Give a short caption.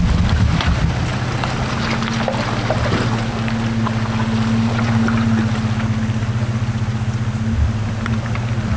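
Off-road truck engine running at low, steady revs under a loud rushing noise, with scattered knocks and clicks.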